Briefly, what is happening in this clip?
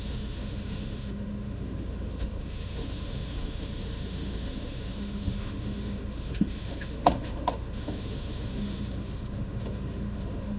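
A boat's outboard motor running steadily at low speed, an even low hum, with a hiss of water that comes and goes and a few sharp knocks.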